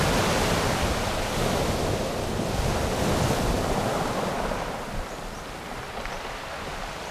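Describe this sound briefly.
Small waves breaking and washing up over a pebble beach.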